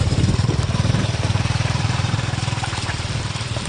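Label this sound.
engine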